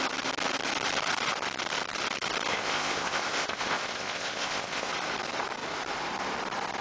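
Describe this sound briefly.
2007 Porsche Cayman S's 3.4-litre flat-six driven hard on track, its note rising as it pulls through the gears and falling as it lifts for corners. Heard from inside the cabin under dense crackling road and wind noise.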